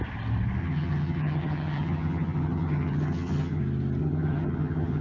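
Engine of a 1941 Chris-Craft wooden runabout running at speed, a steady low drone.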